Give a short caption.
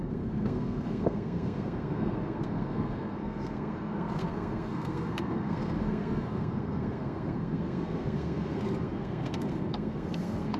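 Volkswagen T-Roc R's 2.0 TSI turbocharged four-cylinder engine with Akrapovic titanium exhaust running steadily at low speed, heard from inside the cabin.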